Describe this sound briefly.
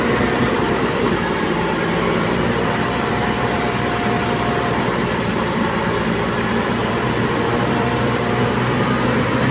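Heavy diesel construction machinery (dump trucks and a bulldozer) running.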